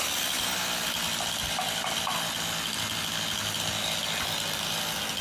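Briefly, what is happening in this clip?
Chainsaw cutting into a dead tree trunk during a felling cut.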